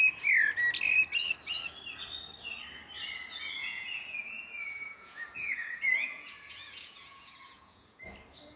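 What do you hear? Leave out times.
Songbirds chirping and singing in several bursts of quick twittering phrases, with quieter gaps between them.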